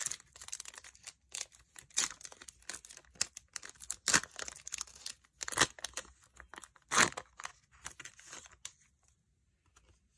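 Foil wrapper of a Pokémon trading card booster pack torn open and crinkled by hand, in a string of sharp rips and rustles with several loud rips. The sounds stop about three-quarters of the way through, leaving only a few faint ticks.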